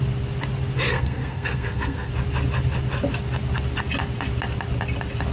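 Bearded dragon's claws clicking and scratching against the mirror and glass of its tank: a quick run of light clicks, several a second, loudest about four seconds in, over a steady low hum.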